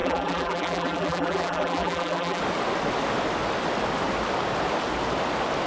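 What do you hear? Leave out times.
Mountain stream water rushing in a steady, unbroken wash.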